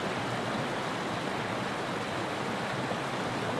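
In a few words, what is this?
stream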